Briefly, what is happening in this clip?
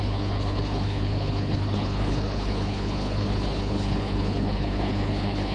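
Powder feed production line machinery running.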